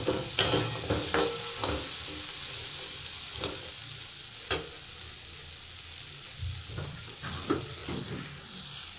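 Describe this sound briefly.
Jackfruit seeds sizzling as they fry in a metal wok, while a metal spatula stirs them with irregular scraping strokes against the pan. The sizzle grows fainter over time.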